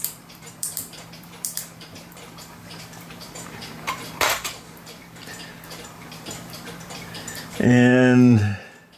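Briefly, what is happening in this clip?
Small brass gears and parts of a Regula cuckoo clock movement clicking and clinking against each other and the brass plates as the movement is taken apart by hand.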